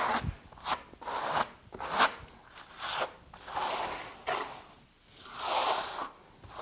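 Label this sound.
trowel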